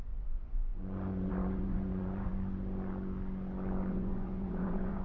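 Wind rumbling on the microphone; about half a second in, a steady engine drone at one unchanging pitch starts and holds.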